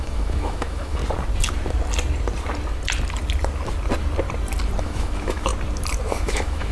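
Close-miked eating sounds: instant noodles being chewed and slurped, with many short, sharp wet mouth clicks. A steady low hum runs underneath.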